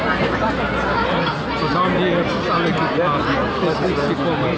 Overath, Deutschland - overath, bahnhofplatz, spring feast
Recorded during the annual local spring feast on the small cental square of the town. Standing wind protected at a tent of Jesus people witnessing the conversation of a member of the Jesus people with a feast visitor. Parallel the sound of the overall action on the square and a small caroussel in the centre.
soundmap nrw - social ambiences and topographic field recordings